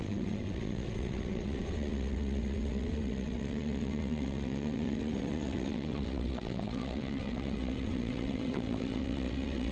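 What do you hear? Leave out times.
Car engine and tyre noise heard from inside the cabin while driving on a wet road.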